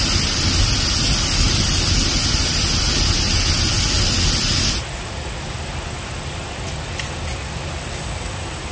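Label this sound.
fire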